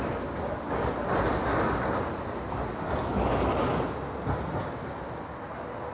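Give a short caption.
ZET tram passing close.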